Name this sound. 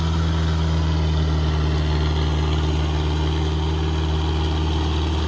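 vehicle engine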